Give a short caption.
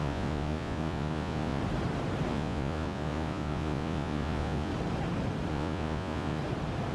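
Waterfall rushing steadily: white water pouring down through a rocky gorge.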